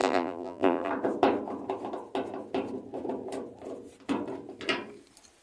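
An 8 mm socket on an extension turning a bolt out of a Maytag washer's motor cover: a run of irregular metallic clicks and knocks, several a second.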